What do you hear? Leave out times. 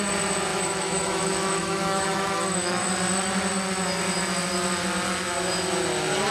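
Hexacopter's six electric motors and propellers buzzing steadily as it hovers and manoeuvres, several pitches weaving up and down together as the motors change speed.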